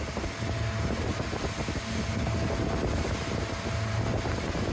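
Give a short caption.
SeaCraft motorboat running at speed across a light chop: a steady engine drone under hull slap, spray and wind buffeting the microphone.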